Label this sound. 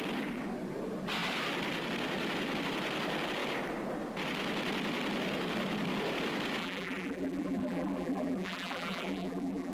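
machine gun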